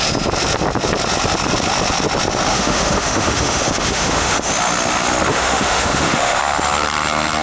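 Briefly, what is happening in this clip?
A PAC 750XL's turboprop engine running with its propeller turning.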